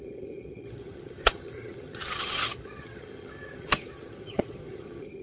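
Crows cawing faintly in the background, with a few sharp clicks and a short rustling scrape as a dry coconut husk is handled.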